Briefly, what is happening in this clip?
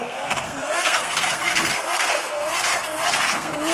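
Toyota Supra doing a burnout launch: the engine revs high while the tyres squeal.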